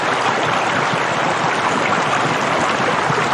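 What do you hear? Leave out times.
Steady flowing water, a hot-spring stream spilling over a small waterfall. A few faint, short, high-pitched chirping trills come and go over it.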